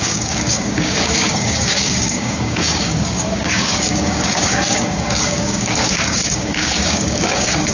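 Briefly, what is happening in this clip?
A hand squeezing and kneading a wet mixture of mashed potato, semolina and egg in a plastic tray: a continuous run of irregular wet squelches and crackles.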